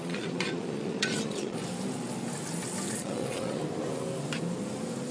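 Sliced onions frying in hot oil in a giant metal pot: a steady sizzle, with a ladle knocking and scraping against the pot several times and a louder hiss about two and a half seconds in.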